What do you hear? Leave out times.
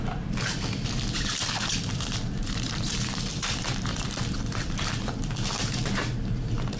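Plastic wrapping of a trading-card box being torn open and crinkled.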